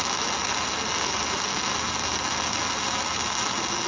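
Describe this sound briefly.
MIG welding arc on a steel frame, a steady crackling hiss.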